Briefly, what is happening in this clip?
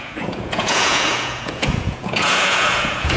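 Sliding back door being pushed open along its track.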